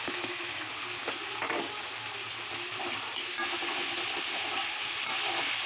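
Chopped onions sizzling in hot mustard oil in a kadai, stirred with a metal spatula that scrapes and clicks against the pan a few times.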